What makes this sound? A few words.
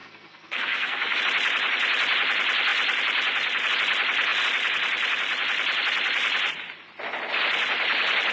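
machine gun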